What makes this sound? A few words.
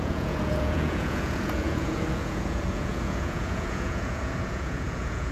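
traffic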